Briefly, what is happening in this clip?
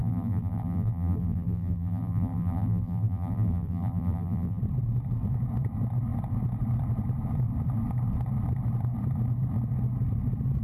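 Steady, loud roar of wind buffeting and tyre rumble on a GoPro mounted on a road racing bicycle moving at race speed, with no breaks.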